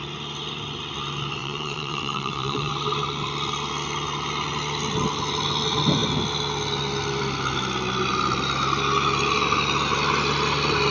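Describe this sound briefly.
Kubota M6040SU tractor's four-cylinder diesel engine running steadily under load as its rear rotary tiller churns flooded paddy mud.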